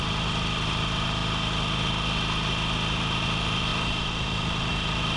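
Harley-Davidson Sportster's air-cooled V-twin engine running steadily at cruising speed, heard from the rider's seat with the rush of road and wind. The engine note holds level throughout, with no revving or gear change.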